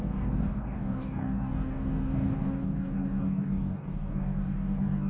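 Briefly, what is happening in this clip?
BMW E36 323i race car's 2.5-litre straight-six, heard from inside the cabin under race load, its revs climbing and falling through gear changes and braking.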